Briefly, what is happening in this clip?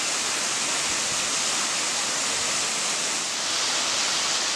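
A river in flood.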